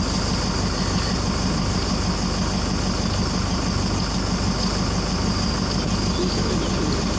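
Vehicle engine idling steadily, a low even hum, with a steady high-pitched whine above it.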